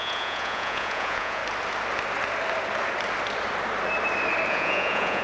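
Spectators in a sports hall applauding, a steady clatter of clapping heard through the reverberant hall. A high, steady whistle-like tone fades out about a second in, and a similar, slightly lower one starts near the end.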